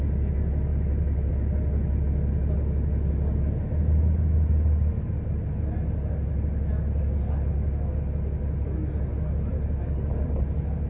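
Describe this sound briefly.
City bus engine idling, heard from inside the passenger cabin.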